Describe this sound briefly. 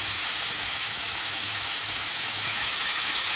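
Onion and chili masala sizzling in a hot wok, with a few quick spatula scrapes.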